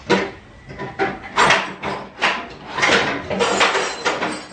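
Rummaging through a toolbox for a wrench of the right size: an irregular string of clanks, rattles and scrapes as tools are shifted about and knocked together.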